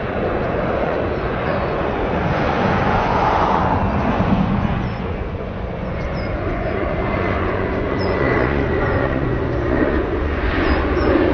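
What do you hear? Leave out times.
Airbus A330 twin-jet landing: engine noise on short final building through touchdown, with a thin high whine.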